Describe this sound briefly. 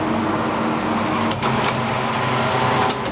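Shima Seiki SES234CS 5-gauge computerized flat knitting machine running, its carriage traversing the needle beds with a steady mechanical whir and clatter.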